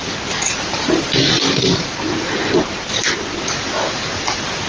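Scissors snipping a small piece of felt, faint short clicks: three close together about one and a half seconds in, then single snips later.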